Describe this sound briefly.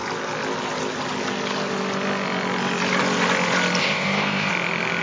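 Motor of a scratch-built radio-controlled model pilot boat running with a steady hum.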